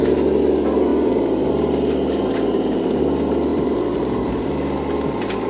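Tamiya Globe Liner radio-controlled truck driving steadily, its running sound a continuous hum that eases off slightly in the second half.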